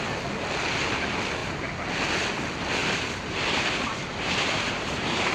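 Water rushing and splashing along the hull of a moving ferry boat, with wind buffeting the microphone; the rush swells and fades in surges about once a second.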